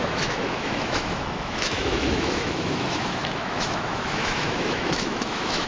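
Surf washing onto a sand beach, with wind buffeting the microphone.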